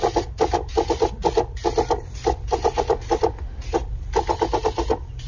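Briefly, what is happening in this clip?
Metal knapsack crop sprayer being pumped and sprayed.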